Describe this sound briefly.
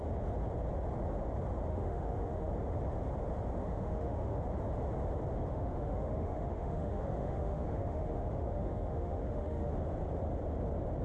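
Piper Arrow single-engine light aircraft's engine and propeller droning steadily in flight, heard from on board, loud and unchanging.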